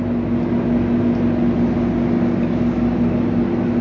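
A steady machine hum with a constant low tone over a soft even hiss.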